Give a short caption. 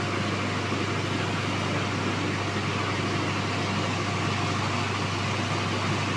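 Rice milling machine with its whitening and polishing units running steadily: an even mechanical whir and hiss over a low, constant hum.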